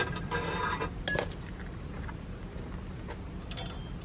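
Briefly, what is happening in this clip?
Sharp metal clinks and a short clinking rattle from hand work on a grapple saw head.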